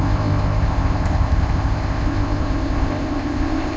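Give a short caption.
Heavy diesel engines of earthmoving machines running steadily.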